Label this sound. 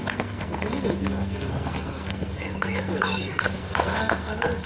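footsteps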